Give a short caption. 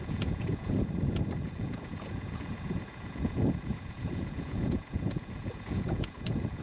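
Wind buffeting the microphone over lapping water, with knocks, rustles and clicks as a walleye is netted and handled in a rubber landing net aboard an aluminum boat. A faint steady whine sits underneath.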